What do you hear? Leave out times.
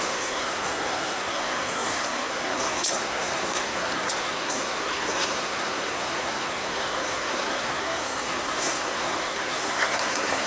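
Steady rush of flowing river water.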